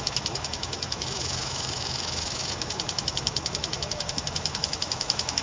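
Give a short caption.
Lawn sprinkler running.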